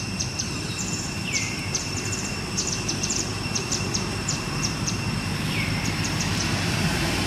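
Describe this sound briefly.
Outdoor ambience.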